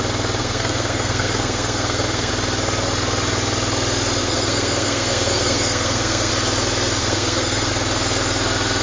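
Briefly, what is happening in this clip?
Norwood LM29 band sawmill's engine running steadily at an even pitch while the band blade cuts along a log.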